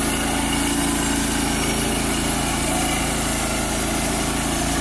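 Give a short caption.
Wood-Mizer LT35HD portable band sawmill running steadily under load as its band blade saws through a red oak log, with sawdust blowing out of the discharge chute.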